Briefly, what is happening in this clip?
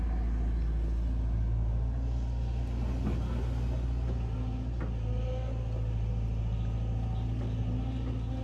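Diesel engine of a Sumitomo SH long-reach excavator running steadily under working load as the arm swings, dumps mud and reaches back into the river.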